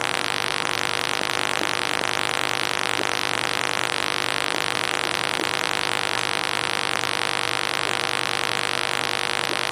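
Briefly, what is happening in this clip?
Steady hiss and low hum of aquarium equipment running, with a few faint ticks.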